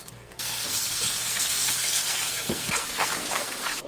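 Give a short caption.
Food sizzling in a hot frying pan as it is stir-fried.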